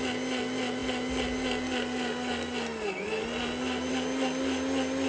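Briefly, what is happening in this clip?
Electric mixer grinder running at full speed, blending jamun fruit juice with a steady motor whine.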